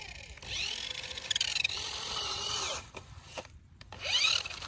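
Small electric motor and gearbox of a toy radio-controlled off-road truck whining in bursts, the pitch rising and falling as it drives. It drops away for about a second partway through, then comes back for a short last burst.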